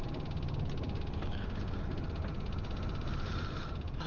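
Truck engine running, a steady low rumble with a faint hiss above it; the sound changes abruptly near the end.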